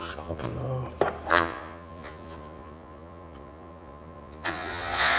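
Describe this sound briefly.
Plastic clicks and knocks as the instrument cover comes off a motorcycle dash.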